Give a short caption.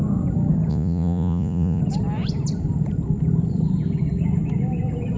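Outdoor ambience: a steady low hum and a steady high whine, with a few short, thin rising squeaks or chirps.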